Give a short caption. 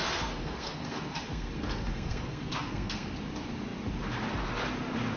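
Metal scrap tray on casters being pulled out from under a fiber laser cutting bed, with short scrapes and clinks as a hook tool rakes through the cut steel pieces lying in it, over a steady low rumble.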